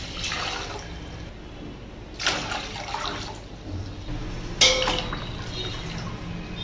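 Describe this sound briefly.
Water poured into an empty stainless steel pot in three pours, splashing against the metal.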